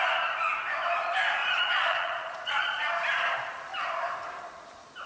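Several hunting hounds baying together in full cry on a hare's track, their voices overlapping. The chorus fades about four seconds in and picks up again just before the end.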